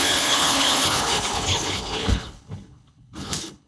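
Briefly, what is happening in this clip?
DeWalt drill spinning a drum drain auger to clear a clogged sink drain.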